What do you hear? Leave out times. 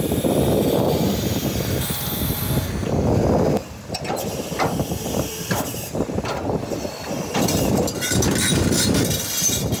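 CAT 320 Next Generation excavator's diesel engine and hydraulics working as the tiltrotator turns and tilts the bucket. The sound rises and falls several times as the hydraulics take load, with a few sharp knocks.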